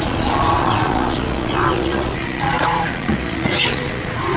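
A knife cutting raw pork on a wooden chopping board: a few sharp knocks and slicing clicks, mostly in the second half, with faint steady tones in the background.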